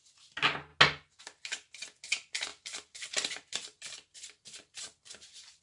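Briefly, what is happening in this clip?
A deck of tarot cards being shuffled by hand.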